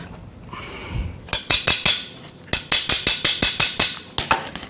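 Sharp metallic taps and clicks from hand tools working on the engine's dipstick tube: a short run of about five, a brief pause, then about a dozen quick ones at roughly six a second.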